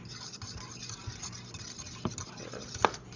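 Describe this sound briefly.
Egg and cinnamon mixture being stirred briskly with a utensil in a stainless steel bowl.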